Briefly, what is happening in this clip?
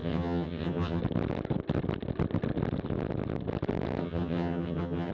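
Cyclocross bike riding fast over a bumpy grass and dirt course: a steady rumble of tyres and wind on the bike-mounted camera's microphone, with frequent clicks and rattles as the bike jolts over rough ground.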